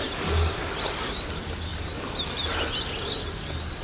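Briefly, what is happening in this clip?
Steady high-pitched insect trill, like crickets.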